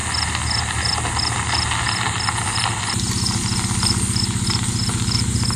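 Chevrolet pickup truck's engine running as it comes up a gravel driveway, tyres crunching on the gravel, then settling to a steady idle about two and a half seconds in. Crickets chirp in a steady rhythm throughout.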